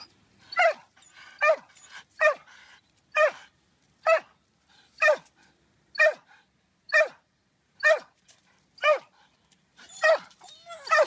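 Belgian Malinois barking steadily, about one bark a second, excited demand barks at a ring toy held up out of reach. The barks come quicker near the end.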